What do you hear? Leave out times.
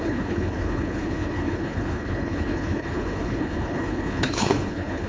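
Steady hum of a running fan.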